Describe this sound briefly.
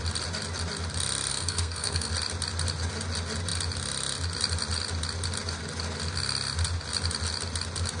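Custom CoreXY 3D printer printing at high speed (600 mm/s, 80k acceleration): its stepper motors and belt-driven printhead make a continuous buzz and whine that shifts constantly with the rapid moves.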